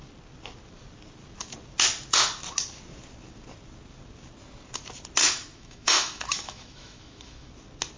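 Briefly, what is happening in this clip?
Desk stapler snapping shut again and again, driving about six staples through the edge of a folded sheet of paper.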